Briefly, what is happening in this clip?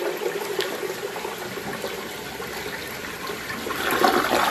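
Toilet flushing.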